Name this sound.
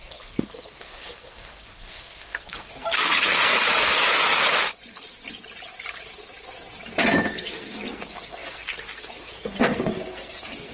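water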